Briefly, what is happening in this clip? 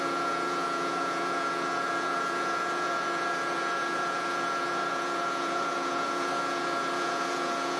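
Roadheader running: a steady mechanical hum and whine with several held tones as its cutting head turns and its boom is worked by remote control.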